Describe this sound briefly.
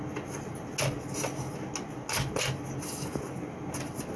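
Plastic clicks and knocks of an Acer Aspire ES1-531 laptop's removable battery pack being unlatched and slid out of the case. The clicks come irregularly, a dozen or so.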